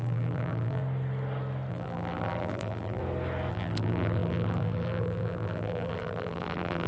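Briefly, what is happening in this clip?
A Britten-Norman BN-2B-26 Islander's twin Lycoming flat-six piston engines and propellers droning as it passes overhead.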